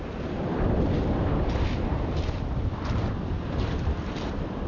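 Wind buffeting the microphone over surf washing onto a pebble beach, the rumble growing heavier about half a second in. Short crunches of footsteps on the stones come through about twice a second.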